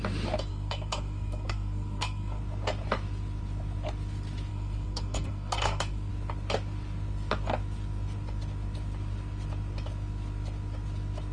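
Light, scattered metallic clicks and taps, about a dozen over the first eight seconds, as a spark plug and spanner are worked on the top of a Stihl MS 170 chainsaw.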